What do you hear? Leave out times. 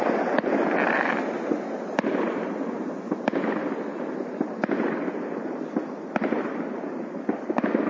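Fireworks going off without pause: a dense barrage of many bangs and crackles running into one another.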